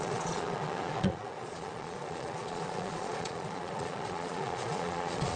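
Wooden spoon stirring and scraping a stiff flour dough in a stainless steel bowl, with a sharper knock of the spoon against the bowl about one and a half seconds in, over a steady background hum.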